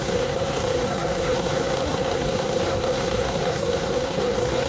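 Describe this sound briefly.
2.5 HP portable piston air compressor running steadily under load, a constant motor hum over fast regular piston pulsing, as it pumps air into the tank now that its intake fault is repaired.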